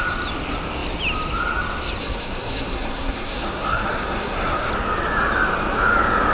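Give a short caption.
Outdoor ambience of several birds calling.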